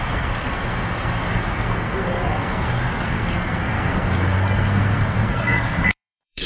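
Steady rumble and rattle of a metal shopping cart rolling over parking-lot asphalt, with a low vehicle-engine hum under it that swells a little later on. The sound cuts off abruptly about six seconds in; rattling and a voice start again just before the end.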